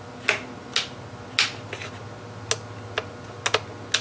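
Sharp plastic clicks from the toggle switches of a Flysky FS-i6 radio transmitter being flipped, about eight in all at uneven intervals, two of them in quick succession near the end.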